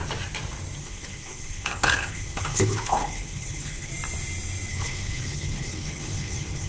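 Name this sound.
steel bowls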